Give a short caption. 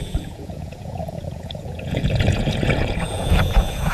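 Muffled underwater water noise from a scuba diver's exhaled bubbles.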